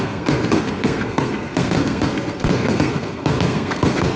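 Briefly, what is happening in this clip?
Fireworks display going off.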